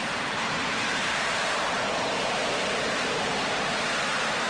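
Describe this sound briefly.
AV-8B Harrier II's Rolls-Royce Pegasus vectored-thrust turbofan at high power as the jet lifts off vertically into a hover: loud, steady jet noise with a dense hiss and no distinct tone.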